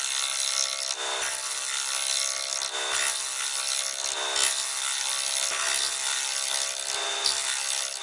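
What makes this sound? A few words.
wood lathe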